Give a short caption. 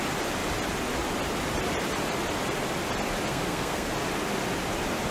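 Steady rushing of a river in flood, fast turbulent floodwater churning along the bank.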